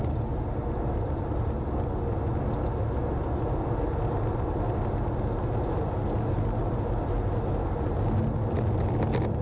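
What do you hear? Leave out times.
Car driving, heard from inside the cabin: a loud, steady low road and engine rumble.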